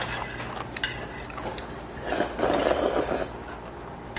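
Close-up eating sounds: chopsticks clicking against a bowl a few times, and a slurp of ramyeon noodles lasting about a second, starting a little past the middle.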